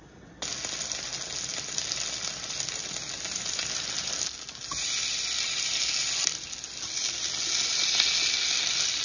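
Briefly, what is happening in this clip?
Korean cockle and vegetable pancakes (jeon) sizzling in oil in a frying pan, the sizzle swelling louder in stretches and easing off between them.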